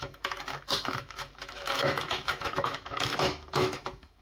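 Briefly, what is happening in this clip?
Thin clear plastic blister tray crackling and clicking as trading cards are prised out of its slots by hand.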